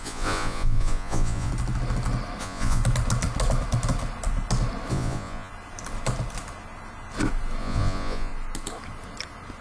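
Typing on a computer keyboard: faint, irregular key clicks, some in quick runs with short pauses between.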